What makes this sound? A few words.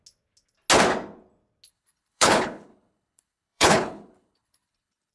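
pistol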